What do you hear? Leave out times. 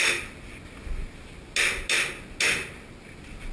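Airsoft guns firing single shots: five sharp shots in quick succession.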